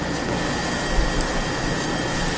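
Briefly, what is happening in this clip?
Steady hum of food-stall kitchen equipment, with a few light knocks and clatters of food preparation scattered through it.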